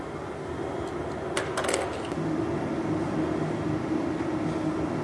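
Steady mechanical hum, with a short cluster of sharp clicks and scratches about one and a half seconds in as a pointed tool works vinyl wrap film down over a screw head on an aircraft panel.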